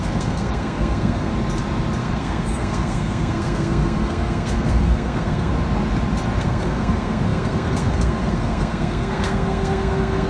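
Interior of a Bombardier Flexity Freedom light rail vehicle running along the track: a steady low rumble from the wheels and running gear, with a faint steady hum and scattered light clicks and rattles.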